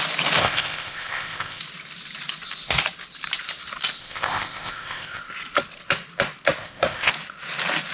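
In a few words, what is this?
undergrowth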